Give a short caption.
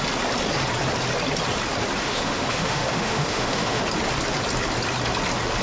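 Waterfall spilling over rock ledges into a pool: a light, splashing trickle.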